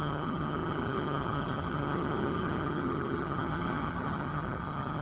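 Motorcycle riding along a road, recorded by the rider's on-board camera: a steady rush of wind and road noise with the engine's hum underneath.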